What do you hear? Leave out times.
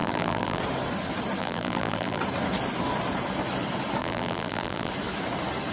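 Two electric power wheelchairs driving over interlocking paving stones: a steady motor and gearbox hum with the wheels rattling on the pavers, and no grinding from the gear reducers, which the owner puts down to their oil.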